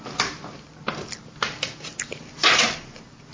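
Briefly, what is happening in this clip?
Diced tomatoes being scraped out of a plastic bowl and dropped onto chopped vegetables in a glass salad bowl: a few soft, wet squelches and rustles.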